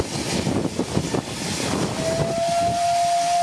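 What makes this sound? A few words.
steam locomotive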